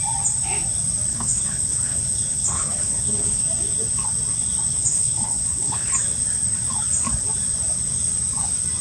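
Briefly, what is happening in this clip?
Insects droning steadily in a high, even whine, with faint scattered ticks and chirps over a low background rumble.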